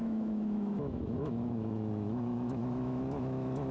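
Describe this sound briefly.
A 600cc micro sprint's motorcycle engine at racing speed, its pitch rising and falling over and over as it accelerates and backs off around the track.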